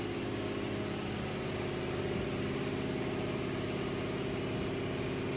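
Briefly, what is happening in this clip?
Steady mechanical drone of a running motor and fan, a low hum that wavers slightly in pitch over a constant rushing noise.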